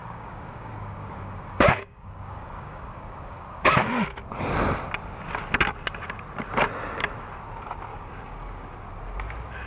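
Knocking, scuffing and rustling of movement and handling picked up by a gun-mounted camera. There is one sharp loud knock about one and a half seconds in, then a flurry of irregular knocks and scrapes through the middle.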